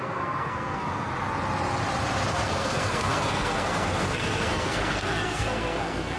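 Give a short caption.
A car driving up and pulling in on a city street.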